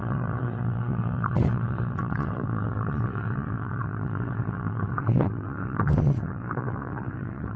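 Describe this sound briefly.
Small boat motor running at a steady hum while the paddle board moves through choppy water, with water rushing and splashing alongside.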